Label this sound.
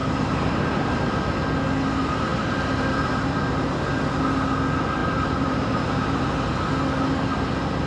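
diesel locomotive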